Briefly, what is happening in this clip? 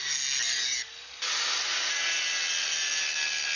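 Electric angle grinder with an abrasive disc grinding the steel of a forged kukri blade, a steady high hiss of metal being ground, broken off briefly a few times.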